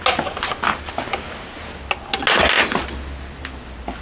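Metal valve shields and valves being handled on an amp chassis: a sharp click about a quarter second in, a few lighter clicks, then a louder cluster of metallic clinks with a brief ring about two and a half seconds in.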